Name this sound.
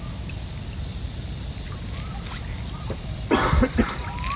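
water splash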